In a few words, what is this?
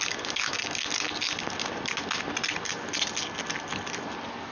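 tape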